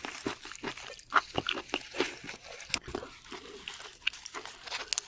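Close-miked crinkling and soft wet clicks of a perilla leaf being folded by hand around slices of raw seafood, in small irregular crackles.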